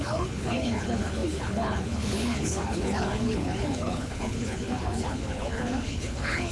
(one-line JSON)
{"title": "zürich 2 - zvv-fähre, ankunft hafen enge", "date": "2009-10-13 15:37:00", "description": "zvv-fähre, ankunft hafen enge", "latitude": "47.36", "longitude": "8.54", "altitude": "402", "timezone": "Europe/Zurich"}